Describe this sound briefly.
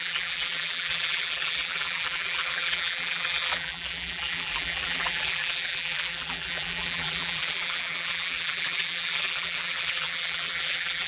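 Battery-powered TrackMaster toy train running on plastic track: a steady, busy rattle of the small motor and plastic wheels.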